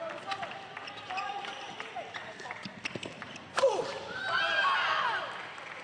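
A badminton rally: sharp racket hits on the shuttlecock and short squeaks of shoes on the court. A loud hit about four seconds in ends the point, followed by about a second of players shouting in celebration.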